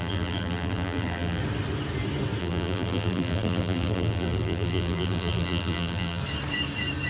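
Freight train of tank cars rolling past close by: a steady loud rumble of steel wheels on rail. From about halfway, a faint high wheel squeal pulses several times a second.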